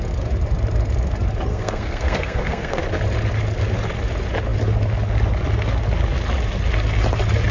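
A small vehicle rolling slowly over a gravel and dirt road, its tyres crunching under a steady low hum, with a few light clicks.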